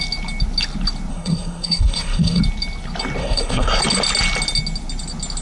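A hooked rainbow trout being landed, thrashing and splashing water, with scattered knocks of handling. The splashing comes in two rushes, a short one about two and a half seconds in and a longer one about a second later. Faint steady high tones run behind.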